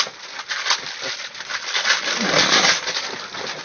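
Klondike ice cream bar's wrapper crinkling and tearing as it is bitten through: two sharp crackles in the first second, then a longer rustling tear a little past halfway.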